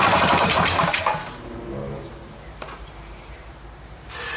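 A 2-stroke Tecumseh engine pull-started by its rope, cranking over fast for about a second and a half without catching, because its ignition timing is off. Near the end comes a short hiss of aerosol spray.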